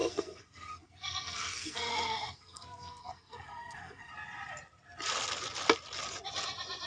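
Goats bleating several times in the background, with a wooden spatula scraping a clay pot of curry and one sharp knock about five and a half seconds in.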